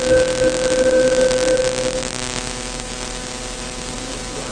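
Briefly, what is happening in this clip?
Choir and orchestra holding a sustained chord.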